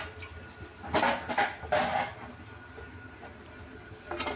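Handling noises inside an under-sink cabinet: short clattering knocks and rustles as a hand works around the sink's plastic drain pipes, in three bursts, the loudest about one and a half seconds in.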